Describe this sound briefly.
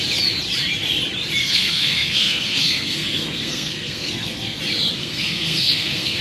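A dense chorus of many small birds chirping and twittering at once, a busy, unbroken clamour of overlapping calls.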